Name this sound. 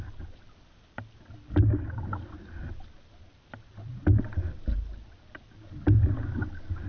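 canoe paddling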